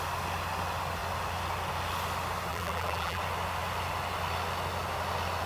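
Steady background noise with a constant low hum underneath, no distinct events.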